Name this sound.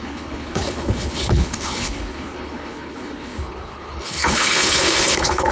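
water tap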